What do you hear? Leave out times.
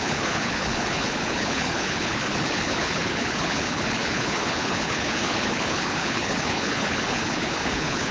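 Steady rushing of the Brooks River's fast water below Brooks Falls, an even, unbroken roar.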